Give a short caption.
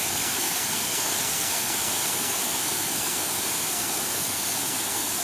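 Waterfall cascading down tiered rock ledges.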